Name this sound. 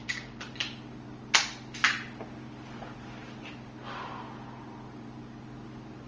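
air pistol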